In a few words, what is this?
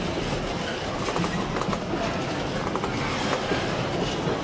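freight train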